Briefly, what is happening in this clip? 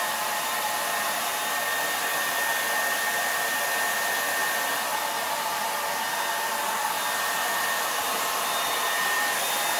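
Handheld hair dryer blowing steadily, a rush of air with a constant high whine from its motor.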